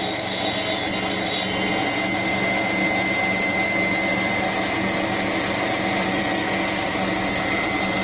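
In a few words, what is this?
concrete cutter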